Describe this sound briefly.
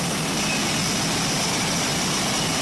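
F/A-18 jet engines running on a carrier flight deck.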